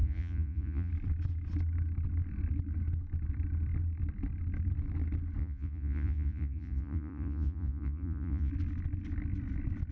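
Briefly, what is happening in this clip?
Mountain bike ridden fast down a rough trail: continuous low rumbling wind buffeting on the action camera's microphone, with frequent rattles and clatters from the bike over bumps and wooden slats.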